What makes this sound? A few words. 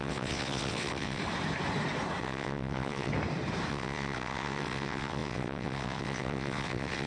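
dog, train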